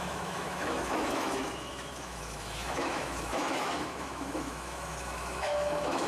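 Hydraulic excavator's diesel engine running steadily as its bucket breaks through a masonry wall, with bursts of crumbling and falling rubble about one, three and five and a half seconds in.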